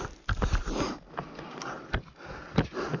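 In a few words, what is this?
breathing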